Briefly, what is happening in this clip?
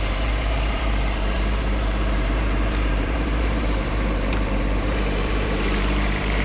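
Bobcat MT55 mini track loader's diesel engine idling steadily.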